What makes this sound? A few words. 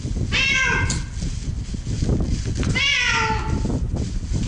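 cat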